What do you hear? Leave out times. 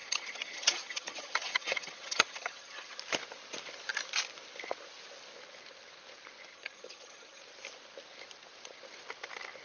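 Digging by hand and with a digging tool in dry soil among dry fallen leaves.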